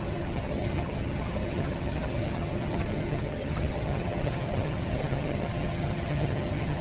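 Heavy diesel concrete machinery, the concrete pump and mixer trucks, running steadily during the slab pour, with a wavering whine over the engine noise. A deeper hum joins about five and a half seconds in for a second and a half.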